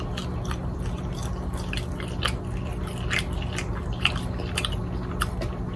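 Close-miked chewing of boiled seafood, with short wet mouth clicks and smacks at an irregular pace.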